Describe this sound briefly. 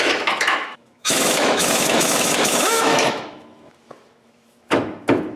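Pneumatic impact wrench hammering in short bursts.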